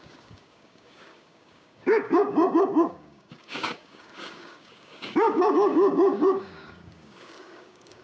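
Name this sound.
dog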